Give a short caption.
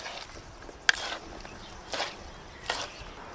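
Knife chopping on a wooden board.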